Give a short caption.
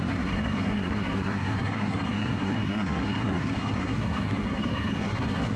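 Steady, loud machinery din of a ship's engine room, dominated by the running diesel generators, with a low hum and a thin high whine held throughout.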